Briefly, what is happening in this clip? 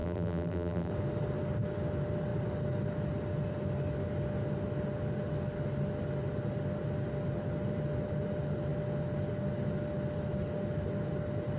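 The departing high-speed train's sound dies away in the first moment, leaving a steady machine hum with one constant mid-pitched whine that does not change.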